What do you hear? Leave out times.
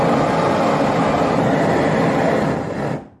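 Jeweler's torch flame burning steadily while it heats a fluxed silver joint to flow the solder.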